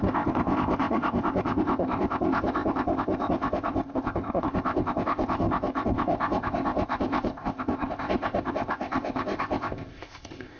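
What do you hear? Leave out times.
A coin-shaped scratcher rasping the scratch-off coating from a lottery ticket in quick, steady strokes.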